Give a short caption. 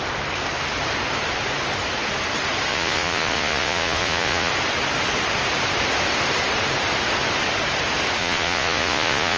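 Steady rushing hiss of sea surf that swells gently in loudness and eases off again.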